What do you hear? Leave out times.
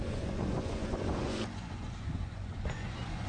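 Aluminium fishing boat running fast through chop: a steady engine drone with wind buffeting the microphone and water spray.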